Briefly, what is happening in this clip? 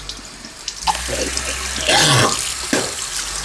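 Chrome sink faucet running into the basin, with water splashing as a face is held under the stream.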